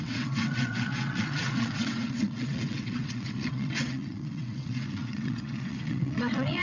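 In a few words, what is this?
hand saw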